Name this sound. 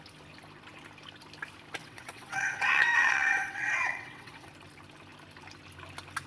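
rooster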